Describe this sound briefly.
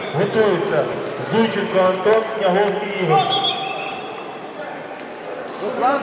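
A man's voice speaking.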